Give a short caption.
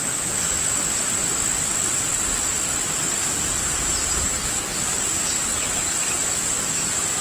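Insects shrilling steadily at a high pitch.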